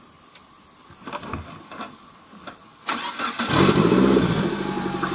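A few light clicks, then a turbocharged lawn tractor's engine is cranked by its starter about three seconds in. It fires within about half a second and settles into a steady, pulsing idle.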